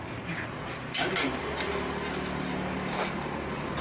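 Metal objects clinking: two sharp clinks about a second in and a lighter knock near three seconds, over a steady low hum.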